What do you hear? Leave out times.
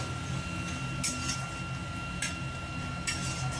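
Metal spatula scraping and knocking against an aluminium kadai.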